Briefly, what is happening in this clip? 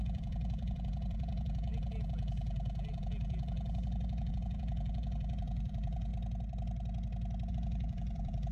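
Harley-Davidson Tri Glide Ultra V-twin engine running through aftermarket Rush 4-inch exhaust pipes.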